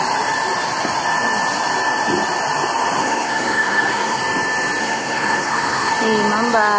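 Handheld electric hair dryer blowing steadily, a rush of air with a thin, steady whine, drying a freshly bathed dog's wet coat.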